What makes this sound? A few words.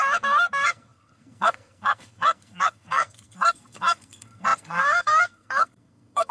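goose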